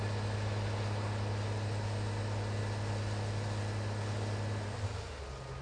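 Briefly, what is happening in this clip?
Diesel engines of fire trucks running steadily under pumping load, a loud deep drone.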